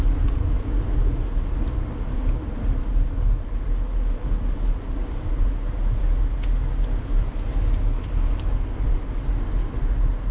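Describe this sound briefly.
Wind rumbling on the microphone of a bike-mounted action camera while cycling along a city street, with steady road noise.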